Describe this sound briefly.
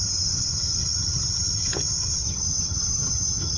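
Crickets chirping steadily in a continuous high-pitched chorus.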